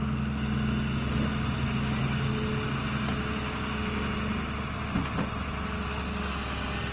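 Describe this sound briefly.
Doosan DX140W wheeled excavator's diesel engine running steadily under hydraulic load as it digs soil and lifts the bucket, the engine note swelling and easing with the work.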